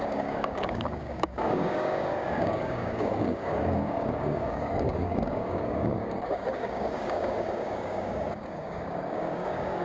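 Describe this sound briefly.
Off-road 4x4 engines revving under load as the vehicles drive through deep mud, the engine pitch rising and falling.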